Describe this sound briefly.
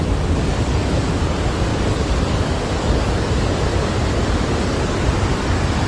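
A river waterfall and its whitewater rapids rushing: a steady, unbroken noise that holds the same level throughout.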